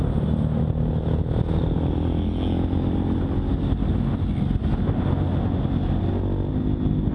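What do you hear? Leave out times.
Honda Monkey 125's single-cylinder four-stroke engine running while riding, its pitch shifting up and down a few times with throttle and gear changes.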